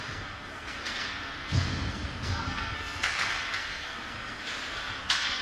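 Ice hockey play: sticks and the puck clacking, with sharp knocks and thuds against the boards, the loudest about one and a half seconds in and again about four and a half seconds in, and skates scraping on the ice.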